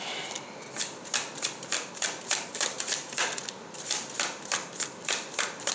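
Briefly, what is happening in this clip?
Tarot deck shuffled by hand.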